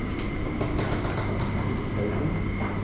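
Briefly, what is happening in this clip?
Steady low background hum of a large indoor hall, with a thin high whine held over it and a few faint light clicks.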